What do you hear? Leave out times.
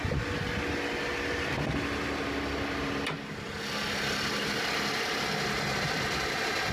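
Toyota Avalon engine idling steadily.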